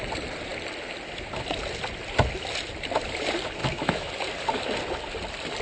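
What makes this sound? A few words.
creek water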